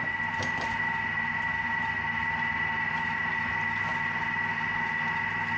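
Steamed potato slices sliding out of a plastic Thermomix steaming basket into a glass baking dish, with soft knocks about half a second and half a second in. Underneath, a steady whine and hum.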